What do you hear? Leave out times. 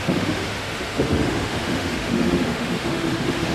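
Steady rain falling during a thunderstorm.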